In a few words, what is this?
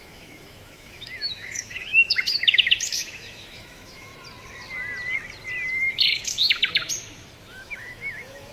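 bird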